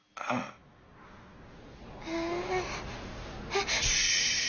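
A girl's soft hushing 'shh', strongest in the last second, after a brief small vocal sound about two and a half seconds in.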